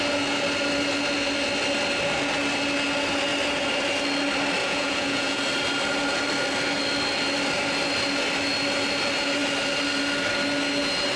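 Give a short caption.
Boeing 747-400 freighter's four jet engines running at taxi power as it rolls past close by: a steady whine over a low hum.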